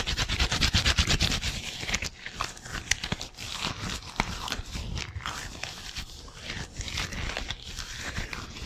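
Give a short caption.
Gloved hands rubbing against each other fast and hard close to the microphone, a dense run of quick, scratchy rubbing strokes.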